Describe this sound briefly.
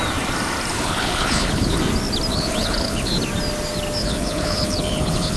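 Electric ducted fan of an RC jet (ZOHD Delta Strike, 50 mm EDF) whining faintly in flight, its pitch stepping up and down a few times with throttle changes.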